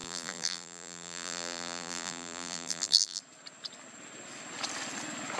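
Outdoor ambience with a steady high-pitched insect drone, like a cricket or cicada, and a quick cluster of sharp high clicks about three seconds in.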